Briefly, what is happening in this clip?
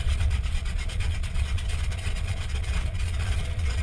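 Dodge pickup's engine idling steadily, heard from inside the cab as the truck creeps forward at low speed.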